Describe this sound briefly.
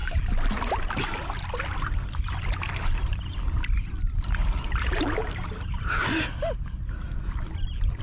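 Seawater splashing and sloshing in irregular bursts as a hooked fish thrashes at the surface and is played on a bent spinning rod.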